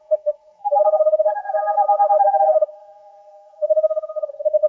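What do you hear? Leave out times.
Owl calls: bouts of quick short notes and pulsing trills, with short pauses between the bouts.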